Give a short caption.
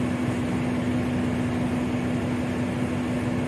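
Steady hum of machinery and ventilation in a steamship's engine control room, with one constant low tone over it.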